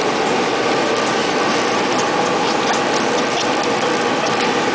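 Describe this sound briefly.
Congo African grey parrot making soft, irregular clicking noises with its beak close to the microphone, over a steady background hum.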